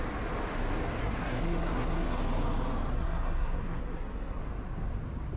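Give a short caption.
Street traffic noise: a vehicle passing by.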